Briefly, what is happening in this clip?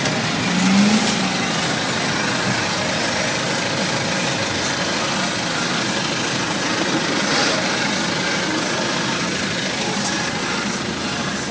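BMW 520d's four-cylinder turbodiesel running steadily, heard from inside the cabin.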